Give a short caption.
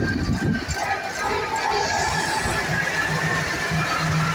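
Diesel engine of a Ural army truck running as the truck drives slowly past at close range.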